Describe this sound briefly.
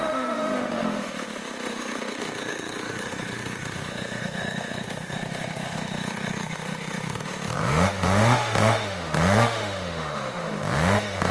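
Two-stroke gasoline chainsaw with a long bar, idling and revved up and down in repeated bursts of throttle.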